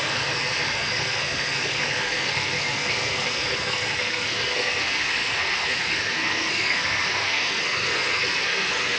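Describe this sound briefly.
Stone bridge saw's large circular blade cutting through a stone block: a loud, steady grinding hiss over the hum of the machine.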